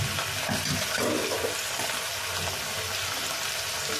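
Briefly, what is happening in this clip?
Diced potatoes frying in oil in a black kadai, with a steady sizzle.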